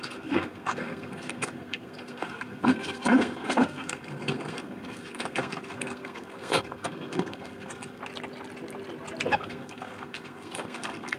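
Close-up eating sounds: chewing a mouthful of rice and tilapia curry, with soft wet clicks of fingers mixing rice on a steel plate. Irregular small clicks throughout, with a couple of sharper clicks a third of the way in, over a faint steady hum.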